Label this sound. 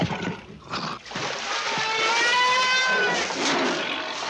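human voice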